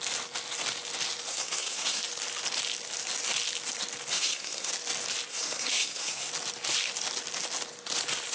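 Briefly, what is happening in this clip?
Thin disposable plastic gloves crinkling and rustling as gloved hands rub seasoning into raw chicken pieces on a cutting board: a continuous run of soft crackles with scattered sharper clicks.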